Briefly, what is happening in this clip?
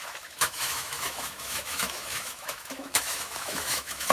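Muddy water splashing and sloshing as people wade and work by hand in a flooded dig pit, with scattered knocks.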